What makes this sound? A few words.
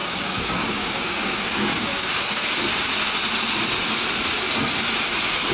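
steam locomotive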